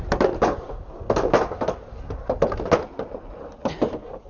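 Inline skates clattering and rolling on rough pavement: a run of sharp, irregular knocks and rattles from the wheels and frames.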